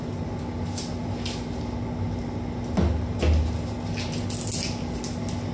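Shallot being peeled by hand: the dry papery skin gives soft crinkles and light clicks, with a couple of low knocks about two and a half seconds in. A faint steady low hum runs underneath.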